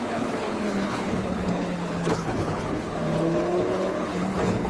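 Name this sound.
car engine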